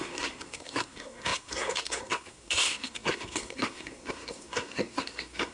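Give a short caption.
Close-miked chewing and biting of french fries and a deli cold-cut sandwich with lettuce, pickles and potato sticks: a steady run of small crunches and wet mouth sounds.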